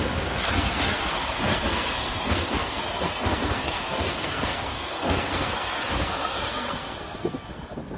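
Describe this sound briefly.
Freightliner Class 66 diesel freight locomotive, with its two-stroke V12 engine, running through at speed at the head of a rake of engineering wagons.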